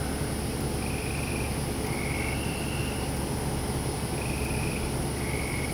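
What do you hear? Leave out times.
Night chorus of frogs and crickets.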